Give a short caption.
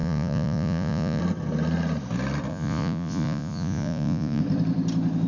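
Engine of a 4x4 off-road trial buggy revving hard over and over.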